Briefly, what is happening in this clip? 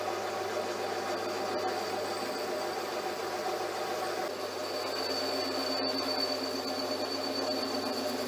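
Metal lathe running with its tool cutting a large spinning steel disc: a steady motor hum and cutting noise.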